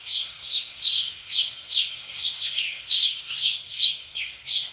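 A bird chirping over and over: short, quickly falling high chirps, about three a second.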